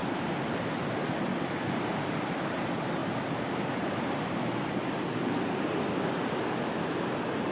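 Heavy, fast flow of water pouring over the Bantimurung waterfall and rushing down the river below: a steady, even rushing noise. It cuts off abruptly near the end.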